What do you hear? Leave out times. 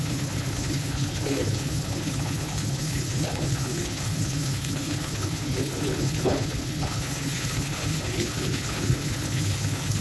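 Chicken strips sizzling in oil on a flat griddle pan, with a few light clicks and scrapes as metal tongs turn the pieces. A steady low hum runs beneath.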